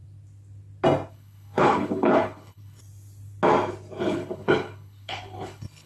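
Crockery and serving utensils clattering: ceramic plates are set down on a kitchen worktop and a ladle knocks against the slow cooker's pot. There are about ten sharp knocks over a few seconds, the loudest about one and a half and three and a half seconds in, over a faint low hum.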